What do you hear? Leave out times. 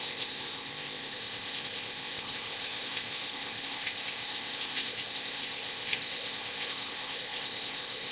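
Maytag Centennial top-load washer filling its tub: a steady rush of water from the fill inlet, with a few faint ticks.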